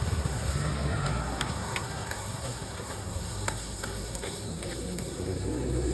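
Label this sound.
frying pan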